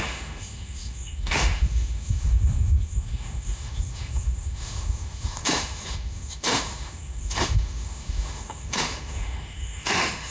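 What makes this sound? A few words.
knocks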